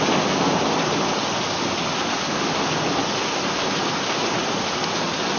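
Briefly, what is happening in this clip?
Heavy rain pouring steadily onto paved ground during a thunderstorm, an even hiss of the downpour.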